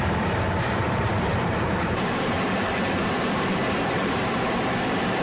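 Loud, steady machinery noise of a corn puff snack production line: first a mixer discharging corn grits into a bin, then, after a cut about one and a half seconds in, the corn snack extruder running with a steady whine over the noise.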